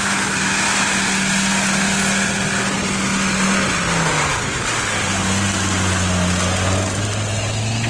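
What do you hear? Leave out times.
Land Rover Defender's engine pulling through a muddy, waterlogged track, growing louder as it approaches. Its note rises and holds steady under load.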